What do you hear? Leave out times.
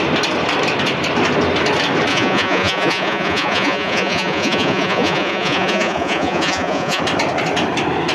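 Farm tractor engine running steadily under way, with a constant rattling clatter of loose metal from the tractor's canopy frame and the load on it.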